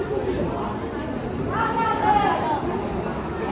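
Indistinct chatter of spectators echoing in a large hall, with one voice standing out louder about one and a half seconds in.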